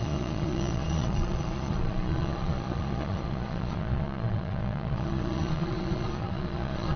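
John Deere 6R 155 tractor's six-cylinder diesel engine running steadily under the front loader's work, heard from inside the cab, with a higher whine that comes and goes over the engine note.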